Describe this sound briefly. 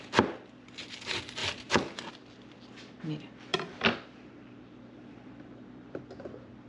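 Chef's knife slicing a head of raw cabbage into thin shreds on a plastic cutting board: a string of irregular crisp cuts, each ending with the blade hitting the board.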